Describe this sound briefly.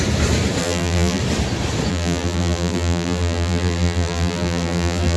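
Freight train of tank cars rolling past: a steady rumble and clatter of steel wheels on the rails, even throughout.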